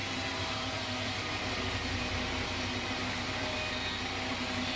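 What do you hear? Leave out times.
Band sawmill running steadily, its blade cutting lengthwise through a large log in one continuous pass.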